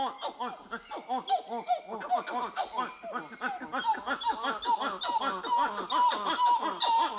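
Monkeys giving quick, laughter-like chattering calls, many overlapping, several a second without a break.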